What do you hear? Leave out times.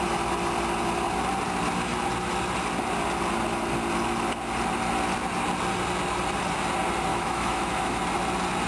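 Small gasoline engine of a hydraulic rescue-tool power unit running steadily at high speed, driving the extrication tools.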